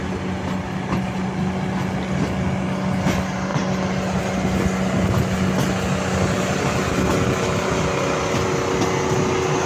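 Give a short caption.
Passenger train moving slowly out of a station, heard from aboard.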